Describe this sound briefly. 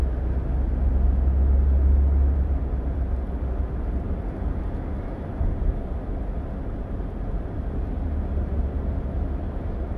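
A car driving at highway speed, heard from inside the cabin.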